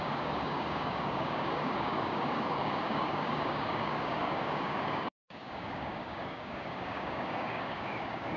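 Steady sea surf washing on the beach, with wind, cutting out briefly about five seconds in.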